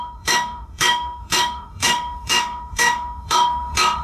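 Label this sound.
hammer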